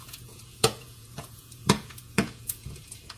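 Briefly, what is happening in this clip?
Garlic cloves frying in hot oil in a nonstick frying pan, crackling with irregular sharp pops, while a metal slotted spoon stirs them.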